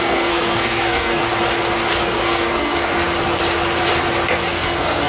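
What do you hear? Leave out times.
Kimchi and rice sizzling in a frying pan as a wooden spatula stirs and folds them, over a steady low hum.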